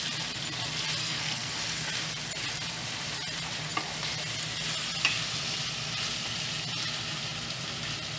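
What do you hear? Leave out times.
Mutton mince with onions and spices sizzling in hot oil in a kadai while a wooden spatula stirs and scrapes it through. A steady hiss, broken by a few sharp clicks.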